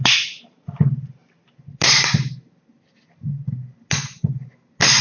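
Swiss Army Model 1882 revolver dry-fired as a function check after reassembly: the hammer snaps down four times, about every second or two, the last snap the loudest.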